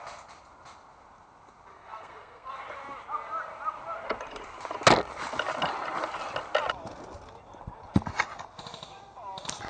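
Indistinct voices, with a single loud sharp crack about five seconds in and a few lighter knocks and clicks near the end.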